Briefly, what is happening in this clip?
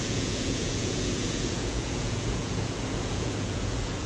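Steady rushing of a small waterfall close by, an even hiss with no breaks.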